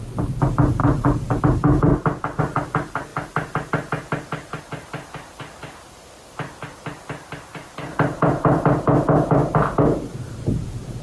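Rapid, even tapping on a Lips Octro lock's metal cylinder housing, about seven light knocks a second, to shake its pin stacks out. It comes in two runs, with a short pause about five and a half seconds in.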